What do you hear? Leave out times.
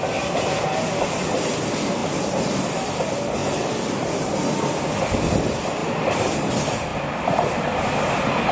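JR West 283 series electric limited express train passing through a station: a continuous rumble and clatter of wheels on rail.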